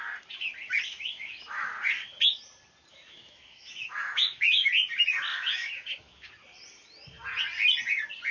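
Red-whiskered bulbuls singing in quick chattering phrases, about four bursts of one to two seconds each with short pauses between.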